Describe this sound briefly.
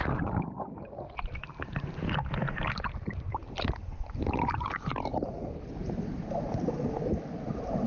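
GoPro Hero 5 Black going from the air into the sea.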